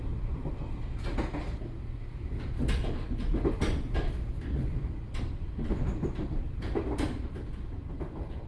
Bade City, Taoyuan County - Tze-Chiang Train
inside the Tze-Chiang Train, from Zhongli station to Taoyuan station, Zoom H4n + Soundman OKM II